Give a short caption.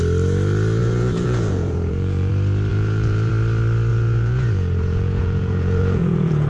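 A small dirt bike's engine running under way, its pitch climbing and dropping back several times as the throttle is opened and closed.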